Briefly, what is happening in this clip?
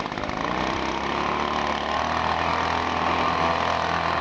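Echo PB-250LN handheld leaf blower's small two-stroke engine running.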